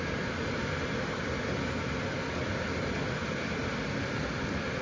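Steady, even rushing noise with no distinct tones or strokes, of the kind a fan or blower makes.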